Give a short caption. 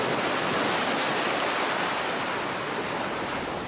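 Waves washing onto a shore.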